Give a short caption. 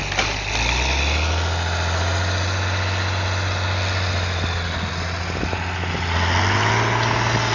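Renault 981-4 tractor's diesel engine working under heavy load, its revs rising, sagging and recovering as it strains to pull a tree over.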